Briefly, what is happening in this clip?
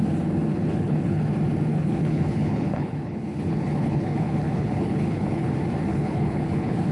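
Jet airliner cabin noise next to the wing-mounted turbofan engine on approach: a steady, loud, deep rush of engine and airflow.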